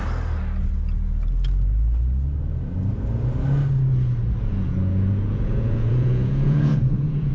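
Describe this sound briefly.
Abarth 695 70° Anniversario's turbocharged 1.4-litre four-cylinder engine and exhaust, heard from inside the cabin while the car accelerates through the gears. The engine note climbs and drops back at each gear change. Wind noise rushes across the microphone.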